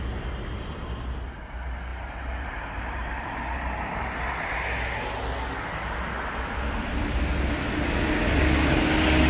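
Steady low rumble of a moving vehicle's engine and road noise, heard from inside a city bus. From about seven seconds in it gets louder and a steady engine hum comes up.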